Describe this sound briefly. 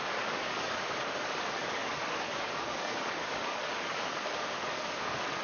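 DJI FPV drone's motors and propellers in forward flight: a steady faint whine buried in heavy wind rush, picked up by a 360° camera mounted on the drone itself.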